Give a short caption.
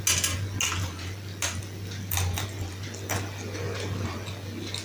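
Close-up eating sounds of fried pakoda fritters being bitten and chewed by hand, with irregular crisp bites and wet mouth clicks.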